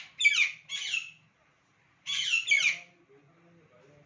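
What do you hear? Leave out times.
Alexandrine parakeets squawking.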